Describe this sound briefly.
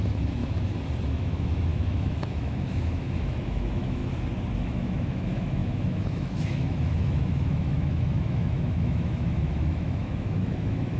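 Cream mixer machine running: a steady low rumble and hum from its motors and pump, with a faint click now and then.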